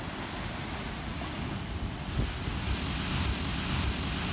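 Heavy ocean surf breaking and surging against rocky cliffs below, a dense rushing wash with a deep rumble that swells louder about halfway through. Wind buffets the microphone.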